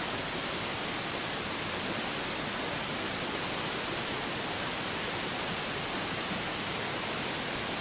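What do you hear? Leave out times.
Water jet cutting machine running.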